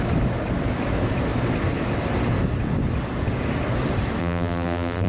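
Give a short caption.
Blizzard wind buffeting the microphone as a loud, rough rush, over the running diesel engine of a JCB 3CX backhoe loader.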